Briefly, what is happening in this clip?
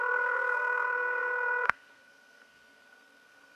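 Telephone ringback tone heard down the line.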